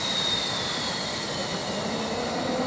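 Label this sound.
locomotive whistle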